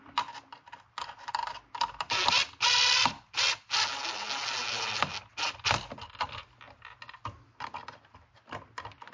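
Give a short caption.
Clicking, knocking and scraping from a blue plastic old-work electrical box and a duplex receptacle being handled, its stiff wires folded in and the box pushed into a hole in drywall.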